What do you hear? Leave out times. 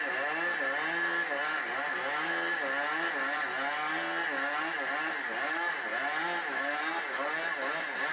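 Two-stroke chainsaw running at high revs, its engine pitch dipping and rising again over and over as it is worked through wood, the way a saw sounds when limbing or bucking felled trees.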